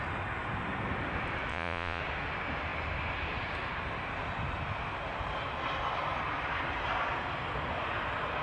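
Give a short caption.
Jet engine noise from a Boeing 737's twin turbofans as the airliner passes along the runway.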